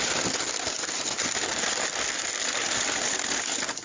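White tissue packing paper crinkling and rustling as a hand pulls it out of a cardboard box, stopping near the end.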